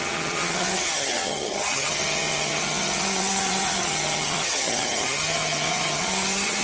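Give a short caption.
Stihl MS 193 C two-stroke chainsaw running at high revs while carving a small block of wood.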